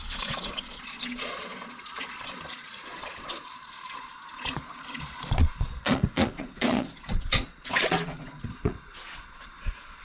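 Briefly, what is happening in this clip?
Water poured from a jug into a metal pot of meat and broth on a gas burner.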